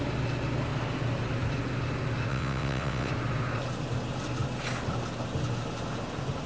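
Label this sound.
mechanical hum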